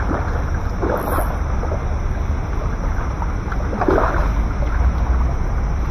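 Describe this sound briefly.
Water splashing in irregular bursts as a hooked carp thrashes at the surface of the pond beside a landing net, over a steady low rumble.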